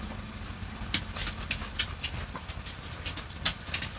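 Mini Rex rabbit chewing fresh Italian parsley: faint, quick, irregular crunching clicks of the stems and leaves, starting about a second in.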